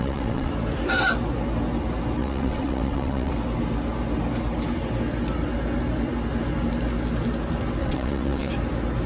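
A single short squawk from a hybrid macaw about one and a half seconds in, over a steady low background hum. A quick run of faint ticks follows later.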